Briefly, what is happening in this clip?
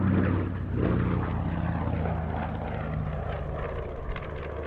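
B-25 Mitchell bomber's two radial piston engines running as it flies past.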